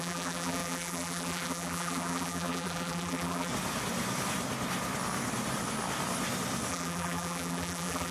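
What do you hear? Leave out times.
Steady engine rumble with a faint, steady high whine running over it; no siren is sounding.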